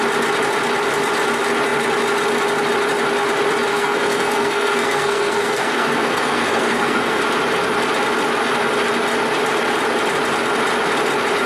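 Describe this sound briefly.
1942 Springfield engine lathe running under power feed, taking a roughing cut on a 1-inch mild steel bar: a steady mechanical whir with gear whine.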